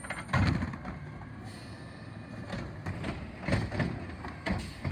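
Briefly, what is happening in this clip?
Curotto-Can garbage truck at work: the diesel engine runs under load with a hydraulic whine while the arm and plastic cart knock and bang.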